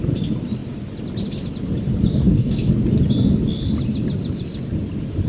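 Milk bubbling as it cooks in a pot on the stove: a steady low rumble. Faint high chirps and trills of birds sound above it.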